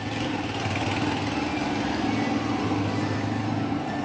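Road traffic, with vehicle engines running steadily.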